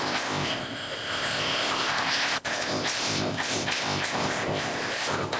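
Cordless impact wrench hammering on the roll cage's mounting bolts, with a brief break about two and a half seconds in.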